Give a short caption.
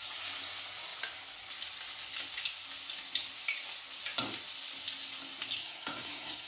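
Marinated chicken kebab pieces deep-frying in hot oil in an aluminium kadai.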